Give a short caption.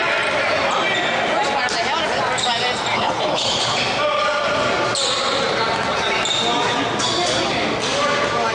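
Echoing gymnasium sound of a basketball game: a basketball bouncing on the hardwood court amid the voices of players and spectators.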